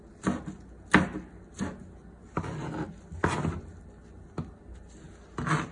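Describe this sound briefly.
Chef's knife chopping pumpkin flowers on a cutting board.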